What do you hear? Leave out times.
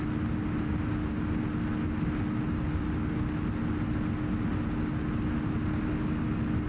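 A Kawasaki Ninja 650's parallel-twin engine accelerating at high motorway speed, about 150 to 190 km/h, under heavy wind and road noise.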